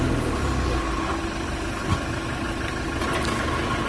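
Engine idling steadily, with a single short knock about two seconds in.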